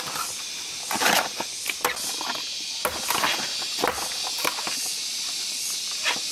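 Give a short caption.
Machete blade chopping into green bamboo culms.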